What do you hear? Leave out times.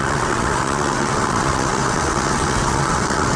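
Steady road noise and engine hum of a moving car, picked up inside the cabin by a dashboard camera.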